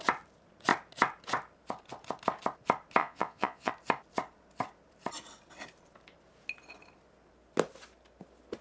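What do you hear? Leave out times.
Chef's knife chopping onion on a wooden cutting board: rows of quick, even knocks that speed up for a while.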